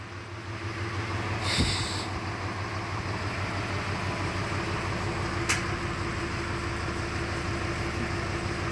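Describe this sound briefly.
Farm tractor's diesel engine running steadily at a constant speed, heard from inside its cab, with a faint steady whine for most of the time and a few sharp knocks and rattles.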